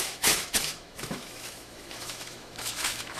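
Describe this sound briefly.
Honeycomb kraft paper wrap rustling and crinkling as it is pressed into a cardboard box.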